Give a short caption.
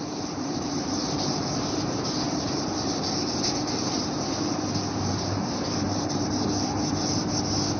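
A blackboard duster wiping chalk off a chalkboard in continuous scrubbing strokes.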